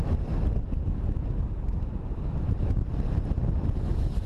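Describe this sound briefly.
Airflow buffeting the microphone of a camera on a paraglider pilot in flight: a steady, loud, low rumbling rush of wind.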